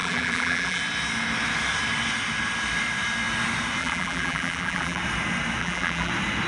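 Saab J35 Draken's single Volvo RM6 afterburning turbojet running at low taxi power as the fighter rolls along the runway. It makes a steady jet roar with a high turbine whine on top.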